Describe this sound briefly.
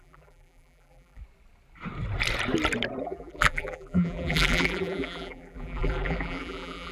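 Water splashing and gurgling in several bursts.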